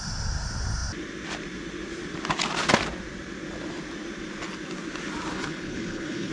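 Small camping gas stove burning steadily, with a short rattling clatter of small hard pieces about two and a half seconds in and a few single light clicks after.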